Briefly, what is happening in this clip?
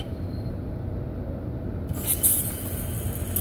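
Oscillating lawn sprinkler switching on.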